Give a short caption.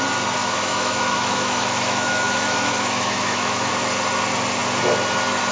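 Handheld electric hair dryer running steadily, blowing through a plastic kitchen colander used as a diffuser: an even rush of air with a faint steady high whine.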